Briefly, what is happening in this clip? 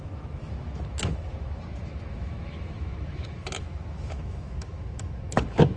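Rubber spark plug wire boots being pulled off and snapped onto the towers of an ignition coil pack, heard as a scattering of short plastic clicks and rubs.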